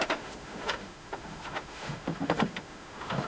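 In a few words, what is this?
kayak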